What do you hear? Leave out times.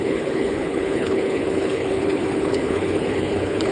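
O scale high-rail model train rolling along its track, heard from the flat car it pushes: a steady running hum and rumble with occasional faint clicks.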